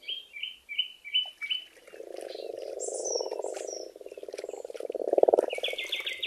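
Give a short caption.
A breeding chorus of common frogs.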